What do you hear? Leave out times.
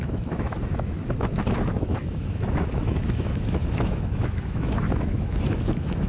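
A scooter riding along at road speed, its engine running under heavy wind buffeting on the microphone, with many short gusts.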